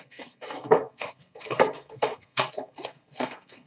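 Cardboard trading-card box being torn apart by hand: a quick, uneven series of about ten short rips.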